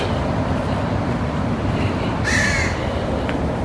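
An American crow caws once, about two and a half seconds in, over a steady low outdoor background hum.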